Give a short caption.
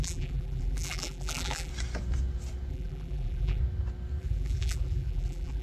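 Tarot cards being handled one after another: scattered soft clicks and slides of card stock as cards are picked up, shown and set down, over a faint steady hum.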